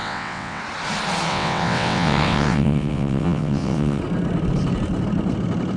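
Radio-control model aircraft flying past: a high rushing engine hiss fades and then cuts off abruptly about two and a half seconds in, leaving a steady, lower engine drone.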